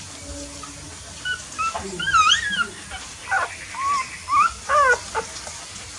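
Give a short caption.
Newborn puppies whimpering while nursing.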